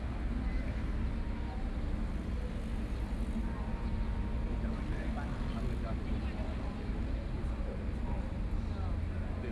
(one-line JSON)
{"title": "100台灣台北市中正區東門里 - Hot noon", "date": "2013-08-18 16:43:00", "description": "Visitors taking a break chat, Sony PCM D50 + Soundman OKM II", "latitude": "25.04", "longitude": "121.52", "altitude": "5", "timezone": "Asia/Taipei"}